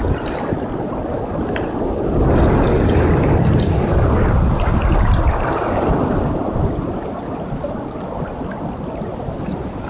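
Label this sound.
river water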